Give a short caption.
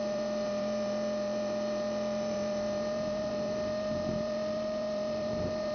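Blade 450 X electric RC helicopter in flight, its brushless motor and spinning rotors making a steady high whine over a deep hum, heard close up from a camera mounted on the helicopter.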